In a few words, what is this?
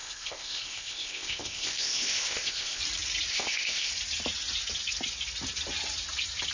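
frying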